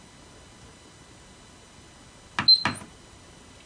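Miele W1 washing machine control panel: a button pressed about two and a half seconds in, giving a sharp click with a short high beep, then a second click a moment later.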